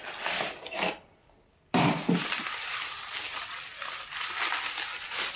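Cardboard box flap scraping open, then, after a moment of dead silence, a sudden loud crackle about one and a half seconds in. Honeycomb kraft-paper packing wrap keeps crinkling and rustling as it is handled.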